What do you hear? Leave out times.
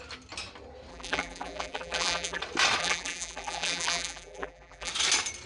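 Irregular clinks, knocks and rustles of hand work with metal parts, a dozen or so sharp knocks standing out.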